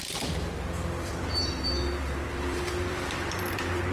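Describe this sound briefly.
Ratchet wrench on an extension clicking as it is swung back between strokes while tightening a spark plug the final two-thirds of a turn.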